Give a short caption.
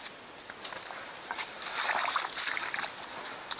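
Hands working in the slushy water and snow of an ice-fishing hole: irregular sloshing and crunching in a few short spells.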